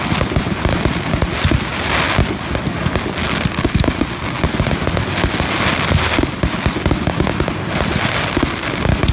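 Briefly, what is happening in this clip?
Fireworks going off in a dense barrage of aerial bursts.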